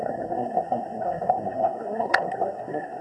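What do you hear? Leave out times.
Scuba diver's regulator exhaust bubbling underwater, heard through an action camera's waterproof housing.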